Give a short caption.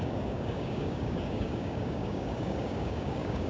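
Steady low outdoor noise of wind on the microphone and the flowing river.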